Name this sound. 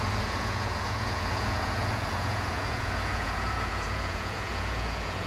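diesel train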